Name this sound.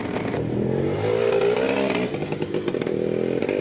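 motorcycle engine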